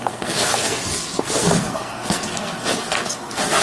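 Nylon webbing belt being fed by hand through the fabric loops of a small inflatable-bag pack: fabric and strap rustling and sliding, with a few light clicks.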